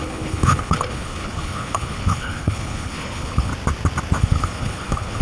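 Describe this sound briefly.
Outdoor ambience.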